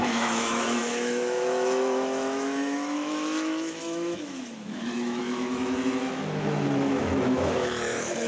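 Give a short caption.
Vintage Ferrari race cars with V12 engines passing at speed on a circuit, one after another, each revving up through the gears and dropping in pitch as it goes by.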